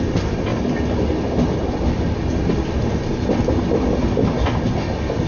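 Passenger train running on the track, heard from aboard a coach: a steady rumble of the wheels on the rails with a few faint knocks.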